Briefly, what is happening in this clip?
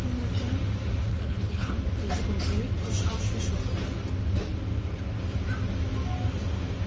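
Steady low rumble of a Volvo B5LH hybrid double-decker bus standing at a stop, heard from inside on the top deck.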